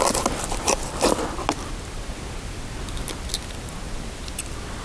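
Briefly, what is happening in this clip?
A knife cutting a gizzard shad into bait chunks on a plastic cutting board.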